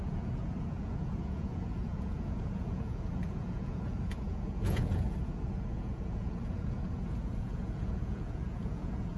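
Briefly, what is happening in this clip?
A car driving, heard from inside the cabin: engine and tyre noise as a steady low rumble.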